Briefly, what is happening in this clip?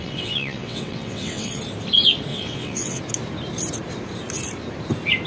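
Bird chirping.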